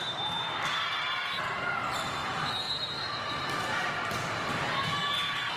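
Volleyball rally in a large gym: several sharp ball hits, short high squeaks of sneakers on the hardwood court, and players' and spectators' voices echoing in the hall.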